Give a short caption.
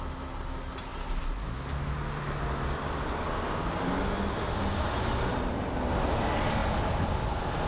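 Road noise from driving through city traffic, with an emergency vehicle's siren wailing.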